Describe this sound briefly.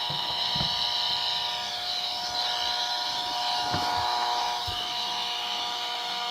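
A Greenwave broadband EMI meter's speaker giving a faint, steady buzz of several held tones with hiss. This is its audible rendering of high-frequency noise ('dirty electricity') on the household wiring, and it stays unchanged with a plug-in noise filter connected. A few faint knocks come from handling at the outlet.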